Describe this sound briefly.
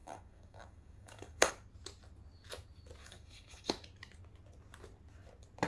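Hands working at a hard, sealed accessory box: scattered clicks and taps with crinkling of packaging.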